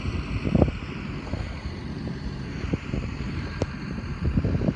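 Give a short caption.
Farm tractor diesel engine running steadily.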